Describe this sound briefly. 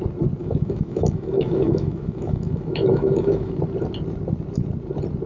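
Brompton Electric folding bike being ridden, rattling and clicking irregularly over a steady low hum.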